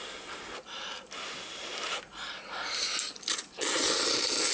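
A person slurping instant ramen noodles off chopsticks: a few breathy puffs of blowing to cool the hot noodles, then one loud, long slurp about four seconds in.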